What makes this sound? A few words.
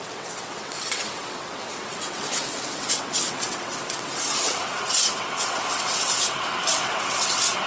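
camping stove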